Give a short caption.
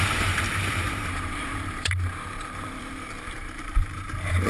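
Dirt bike engine revving up and down as it rides a snowy trail, heard from a helmet camera, with sharp knocks a few times from the bumps.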